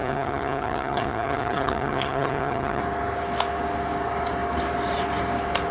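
A steady mechanical room hum with a constant tone, overlaid by faint scattered clicks and smacks of two people eating curry and naan with their fingers.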